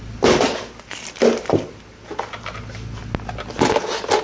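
Plastic wrap and foam packing rustling and crinkling in short handfuls as a gauge panel is unpacked, with a sharp click about three seconds in.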